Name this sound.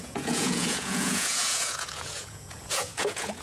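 water splashing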